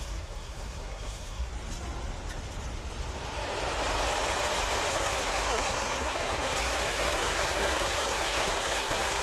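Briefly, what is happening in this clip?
A long freight train of high-sided open wagons rolling past close by.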